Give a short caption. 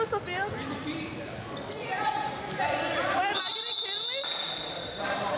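Youth basketball game sounds: a ball bouncing on a gym floor among many voices of players and spectators.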